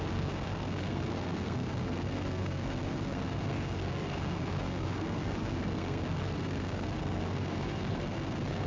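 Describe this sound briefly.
Sikorsky CH-53E Super Stallion helicopters running on the ground: a loud, steady rush of turbine engines and rotors.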